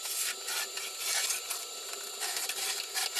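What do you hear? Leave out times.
Masking tape and masking paper being peeled off a spray-painted 3D-printed plastic plane fuselage. It comes as faint, irregular rustling, crinkling and rubbing in short bursts, with a few sharper ticks.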